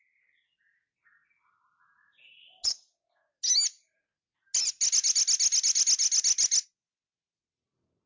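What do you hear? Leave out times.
Male olive-backed sunbird (sogok ontong) calling.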